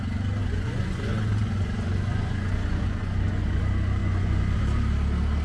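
Keke auto-rickshaw's small engine running steadily, heard from inside the open cab as it drives along; its note drops a little about halfway through as it slows.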